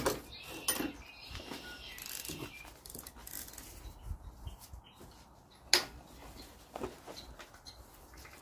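Hand tools on the head bolts of a Dodge 360 Magnum V8: a few faint, sharp metallic clicks and knocks as the bolts are loosened by hand, the loudest about five and a half seconds in, with a brief high metallic ringing early on.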